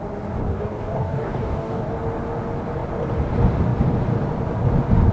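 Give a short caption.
Ariel Rider Kepler e-bike under way.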